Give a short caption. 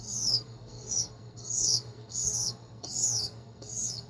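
Baby pigeon (squab) squeaking while feeding from a syringe.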